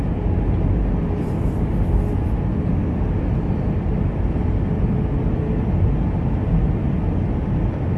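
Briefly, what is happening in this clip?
Airbus A320-214 cabin noise heard from a window seat over the wing while descending on approach with flaps extended: a steady, deep rush of engine and airflow noise with a faint steady hum. A few faint clicks come through now and then.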